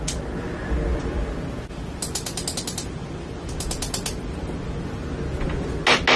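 Quick runs of small, even clicks from the ratchet wheel and click of a vintage Rolex 10½''' Hunter watch movement as tweezers work at it. Near the end come two sharp, louder taps of steel tweezers, the loudest sounds here.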